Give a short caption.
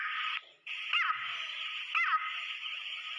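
Female grey francolin (teetar) calling.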